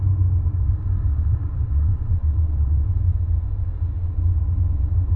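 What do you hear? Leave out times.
A car driving at highway speed, heard from inside the cabin: a steady low rumble of road and engine noise.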